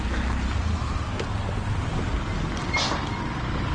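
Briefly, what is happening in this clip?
Street ambience dominated by the low rumble of passing motor traffic.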